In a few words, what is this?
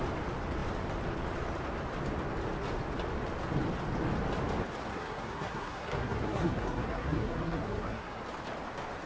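rain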